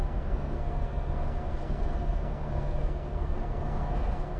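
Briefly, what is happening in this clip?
Cabin sound of a 2013 New Flyer D60LFR articulated diesel bus under way.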